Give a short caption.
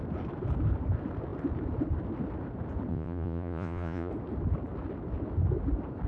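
Wind buffeting the microphone of a moving motorcycle, over engine and road noise: a continuous low rumble that surges in uneven gusts.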